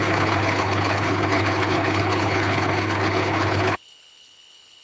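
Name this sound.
lathe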